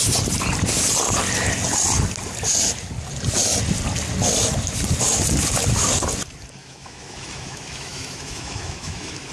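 A swimming dog's paws splashing the water in a steady rhythm, about two splashes a second. About six and a half seconds in this stops and gives way to a quieter steady hiss of wind and lapping water.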